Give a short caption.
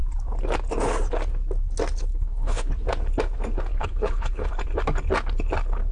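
Close-miked chewing of boneless chicken feet: rapid, irregular crunchy and crackly mouth clicks with wet, sticky smacking, running steadily over a low hum.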